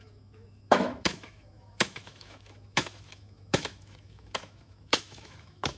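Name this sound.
knocks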